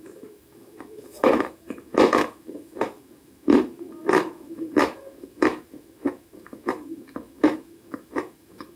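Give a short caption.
Close-up mouth sounds of eating strawberry fruit yogurt.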